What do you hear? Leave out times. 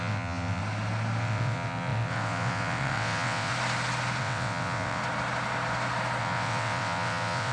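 Big diesel engine of heavy earthmoving machinery running steadily.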